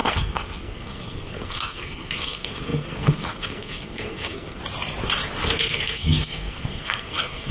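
Clear slime being squeezed and kneaded by hand, giving off faint, irregular clicks and squishes as air pockets pop.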